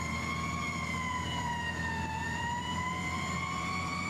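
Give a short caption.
Fire truck siren heard from inside the cab.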